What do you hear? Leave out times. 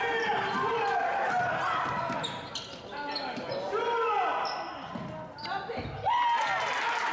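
A basketball bouncing on a gym's hardwood floor during live play, amid the voices of players and spectators in a large, echoing gym.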